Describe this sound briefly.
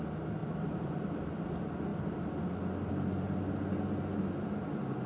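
Nissan Fuga 350GT's V6 engine and aftermarket quad-outlet exhaust droning inside the cabin while cruising, mixed with steady road and tyre noise.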